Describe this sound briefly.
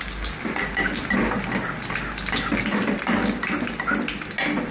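Hot oil sizzling and crackling as battered banana fritters deep-fry in a wok, with a fresh batter-coated piece lowered into the oil.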